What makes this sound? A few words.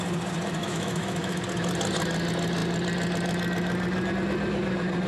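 car engine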